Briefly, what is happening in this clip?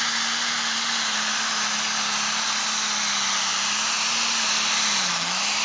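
Turbocharged diesel engine of a 10,000 lb Pro Stock pulling tractor at full throttle under the load of the sled, its pitch holding steady.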